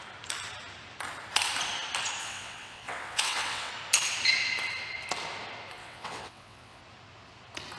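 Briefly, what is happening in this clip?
Plastic table tennis ball being hit back and forth, sharp pings of ball on bat and table, each with a short ring.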